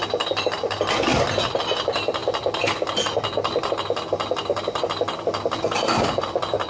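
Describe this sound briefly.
A 0.33 l returnable glass fritz-kola bottle spins in place on a bottle-return table's conveyor belt. It stands only partly on the belt and is not wedged tight among the other bottles, so it rattles against its neighbours in a fast, even, continuous glass chatter, with a few louder clinks.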